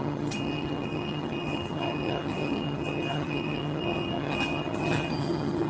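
Tram door-warning beeps: a high-pitched beep repeating about twice a second for some five seconds, starting about half a second in, over the steady hum of the standing tram.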